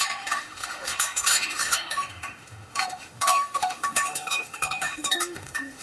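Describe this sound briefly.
Metal food bowls clinking and rattling as two dogs eat from them, knocking the bowls against the ground and each other.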